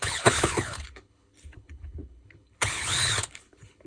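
Cordless screwdriver running in two short bursts about two and a half seconds apart, its motor whine falling in pitch in the first and rising then falling in the second, as it backs out the screws holding a rotary hammer's gearbox housing.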